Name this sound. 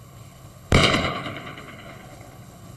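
bang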